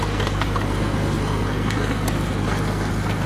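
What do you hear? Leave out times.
Heavy earthmoving machine's diesel engine running steadily.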